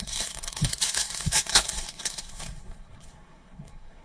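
A 2023 Panini Legacy football card pack's wrapper being torn open and crinkled by hand, a dense crackle lasting nearly three seconds. It is followed by a few faint clicks as the cards are slid out and handled.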